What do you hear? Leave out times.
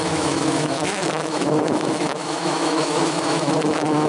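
A swarm of wild honeybees buzzing in a dense, steady hum.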